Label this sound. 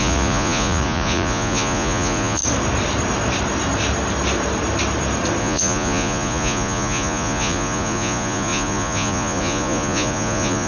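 scissors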